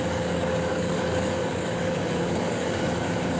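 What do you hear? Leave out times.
Kubota DC115plus combine harvester running steadily at close range as it cuts and threshes rice, its engine and threshing machinery making a constant, even drone.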